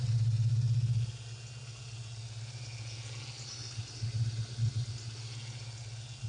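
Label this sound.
car engine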